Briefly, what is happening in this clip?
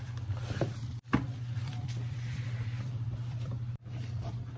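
A steady low hum that cuts out for a moment a few times, with a few short taps and rustles as a cardboard box and bubble-wrapped package are handled.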